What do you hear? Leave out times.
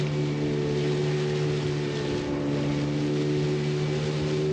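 Motor of a long wooden river boat running at speed, a steady drone, with water rushing and splashing along the hull.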